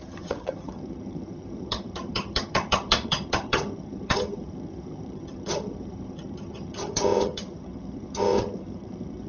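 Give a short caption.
Clinks and rattles of steel parts and tools being handled.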